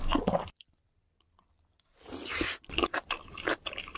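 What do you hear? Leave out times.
Close-miked eating of saucy black noodles: wet chewing and sucking in mouthfuls, in bursts with short quiet pauses between them.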